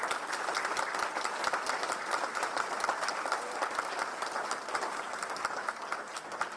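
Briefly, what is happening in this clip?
Crowd applauding.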